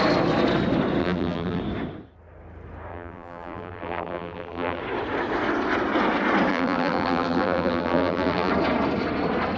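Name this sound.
jet aircraft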